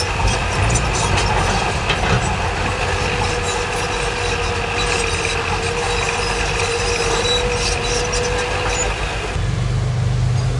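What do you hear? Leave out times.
Diesel engine of heavy earthmoving machinery running, with frequent metallic clanks and rattles.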